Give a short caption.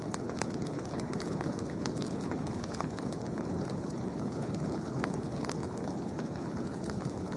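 Outdoor ambience.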